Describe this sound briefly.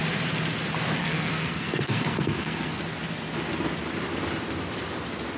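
Steady rain on the truck cab and windshield, heard from inside the cab as an even hiss.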